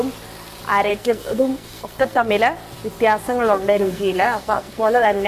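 Sliced onions, green chillies and dried red chillies sizzling as they are sautéed and stirred in a kadai, under a woman's speaking voice.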